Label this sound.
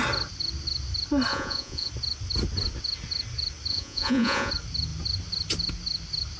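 cricket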